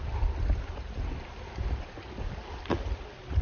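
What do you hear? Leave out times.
Uneven low rumble on the microphone, with scattered clicks and knocks.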